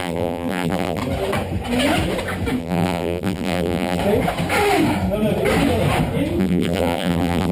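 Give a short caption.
Indistinct human voice sounds with scattered scuffs and knocks of bodies moving on a foam mat during MMA ground grappling.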